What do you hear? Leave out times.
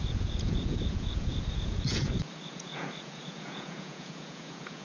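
Insects chirping outdoors in a pulsed high buzz.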